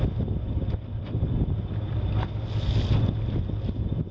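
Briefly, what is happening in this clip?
A fishing boat's engine runs with a steady low hum, with wind buffeting the microphone and waves washing against the hull.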